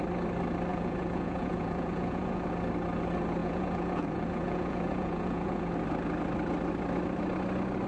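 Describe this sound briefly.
Kubota M7 tractor's diesel engine running steadily at low revs.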